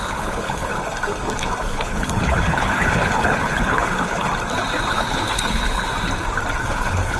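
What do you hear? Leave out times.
Scuba diver breathing through a regulator underwater.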